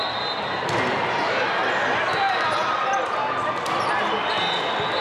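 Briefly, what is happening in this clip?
Busy volleyball tournament hall: a steady babble of many voices from players and spectators across several courts, echoing in the large room, with volleyballs being struck and bouncing and short high squeaks scattered through it.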